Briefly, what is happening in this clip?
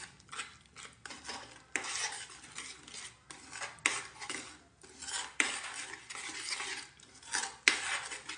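A steel ladle scraping and clinking against a stainless steel kadhai as thick ground onion-tomato masala is stirred and fried on low flame, in faint, irregular strokes.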